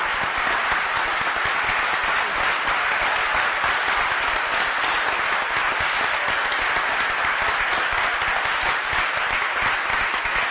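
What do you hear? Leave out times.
Large audience applauding steadily.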